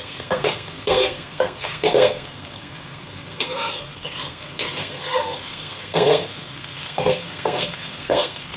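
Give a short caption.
Beaten eggs frying in oil in an aluminium wok, sizzling, while a metal slotted spatula scrapes and knocks against the pan as they are scrambled.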